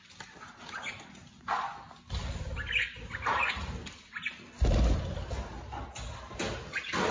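Budgerigars chirping and chattering in short, scattered calls, with a dull thump about four and a half seconds in.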